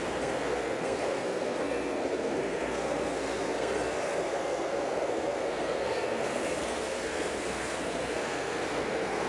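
Freight train of tank wagons rolling past close by: a steady, even sound of steel wheels running on the rails.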